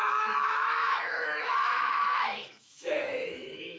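Young men shouting and screaming in a small room. One held yell at the start turns into rougher screams that stop about two and a half seconds in, then a shorter shout follows.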